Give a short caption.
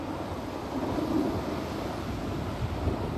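Wind buffeting the microphone, a steady low rumbling rush with no distinct events.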